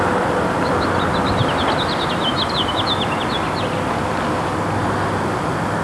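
A small bird twittering: a quick run of short high chirps from about a second in until about four seconds in, over a steady low hum and hiss.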